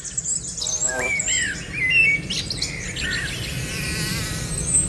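Birdsong: several small birds chirping and whistling in quick, varied short phrases. It starts abruptly, out of silence.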